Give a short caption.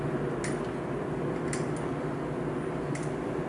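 Scattered light metallic clinks and taps of hand tools and fittings being worked on a faucet's supply lines and shutoff valves under a kitchen sink.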